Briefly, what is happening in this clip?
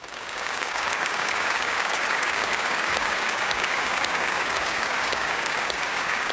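A large audience applauding.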